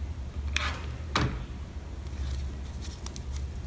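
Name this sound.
ribbon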